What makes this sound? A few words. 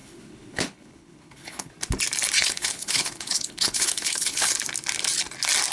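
card pack wrapper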